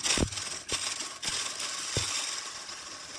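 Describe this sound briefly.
Lathe gouge cutting a spinning blank of colored pencils set in epoxy: a steady rasping scrape as shavings spray off.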